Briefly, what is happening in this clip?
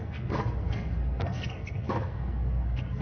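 A tennis rally.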